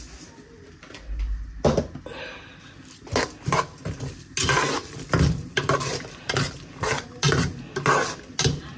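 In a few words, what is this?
spoon stirring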